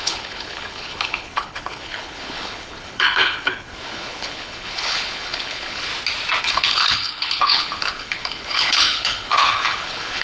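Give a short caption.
Steel timing chain clinking and rattling in irregular short spells as it is handled and fed around the sprockets and guides of a Mercedes M113 V8.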